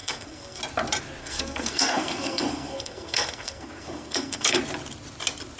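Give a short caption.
Irregular metallic clinks, knocks and scraping as a lathe's cross slide is worked by hand along its ways and partly pulled off.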